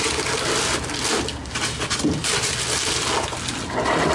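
Plastic bag crinkling and packing foam rustling as a boxed charge controller is lifted out of its cardboard box, with a few light knocks and scrapes.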